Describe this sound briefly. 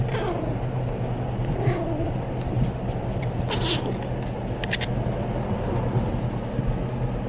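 Young puppies whimpering and squeaking: several short, high-pitched cries spaced out over a steady low hum.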